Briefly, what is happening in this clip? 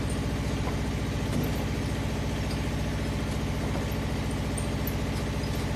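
SPT299 spider crane's engine running at a steady speed while the crane holds a load.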